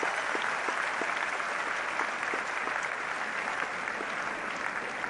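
A large crowd applauding: many hands clapping together in a dense patter, slowly easing off.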